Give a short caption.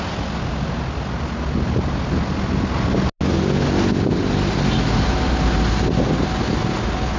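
Steady outdoor rumble of traffic beside an electric railway line.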